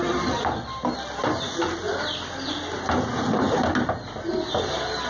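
Plastic spoon stirring rice in a frying pan, knocking against the pan now and then, about five knocks, with birds calling in the background.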